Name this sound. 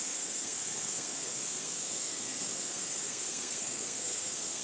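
hiss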